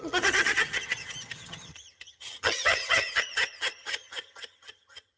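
A person laughing in rapid repeated 'ha-ha' bursts. The laughter breaks off for a moment after about two seconds, starts again and fades away well before the end.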